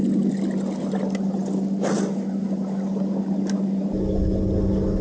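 Electric trolling motor on a bass boat humming steadily at one pitch. About two seconds in there is one short sharp sound, and about four seconds in a low rumble joins the hum.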